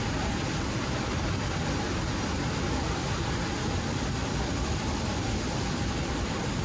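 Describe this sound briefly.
Water of Iguazu Falls pouring down: a steady, dense rush of falling water with no breaks.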